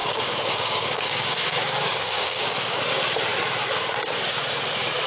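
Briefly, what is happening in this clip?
Outdoor tree-canopy ambience: a steady high hiss with a few scattered light clicks and snaps.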